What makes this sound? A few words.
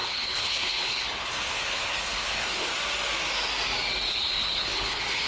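motor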